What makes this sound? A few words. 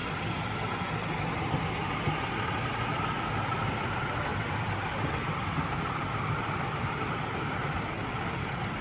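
model train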